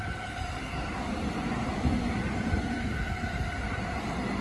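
Long JR East electric commuter train passing at speed: a steady rumble of wheels on rail, with a steady high whine running through it.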